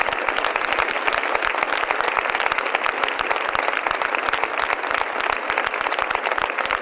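A crowd applauding: many people clapping at once in a dense, steady patter.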